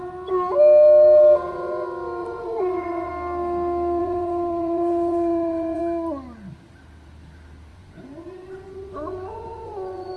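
Gray wolves howling, more than one voice at once in long, steady held notes at different pitches, with a brief louder, higher note about half a second in. The howls fade out about six and a half seconds in and start up again about two seconds later.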